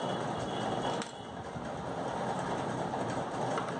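Steady mechanical background noise, like a machine running nearby, with one sharp click about a second in.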